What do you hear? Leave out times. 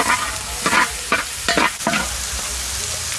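Metal spatula scraping and stirring around a large metal wok, tossing ground spices and paste as they fry, in rapid uneven strokes with a few short pauses.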